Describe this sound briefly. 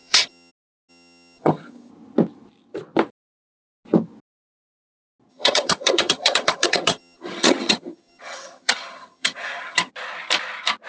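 Magnet balls clicking as they snap onto one another and onto a built wall of magnet balls: irregular sharp clicks, some in quick runs of rapid clicks, with softer rattling between them.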